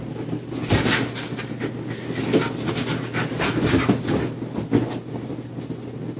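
Two huskies play-wrestling on a leather couch: panting and breathing hard, with scuffling in short, irregular bursts that are busiest in the middle.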